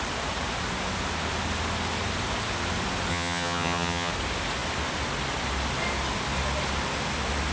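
Small stream rushing over rocks and a low cascade, a steady hiss of flowing water with a low rumble underneath.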